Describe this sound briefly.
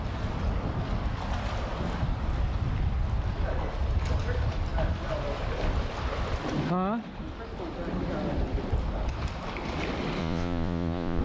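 Steady wind buffeting the microphone, with waves washing against the shoreline rocks beneath it.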